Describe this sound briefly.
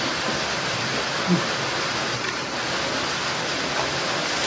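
Steady rushing background noise, with faint murmured voices here and there.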